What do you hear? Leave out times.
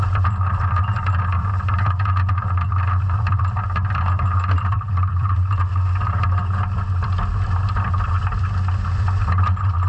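Underwater noise of a sea scallop dredge under tow, heard from a camera on the dredge frame: a loud, steady low drone with a fainter higher hum and light scattered clicks.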